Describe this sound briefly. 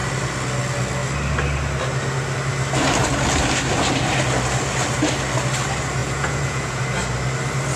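Caterpillar excavator's diesel engine running steadily while its bucket tears through a wooden garage, with repeated crashes and crunches of breaking boards and debris.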